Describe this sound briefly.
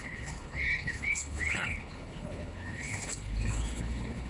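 Outdoor ambience of small birds chirping now and then in short calls.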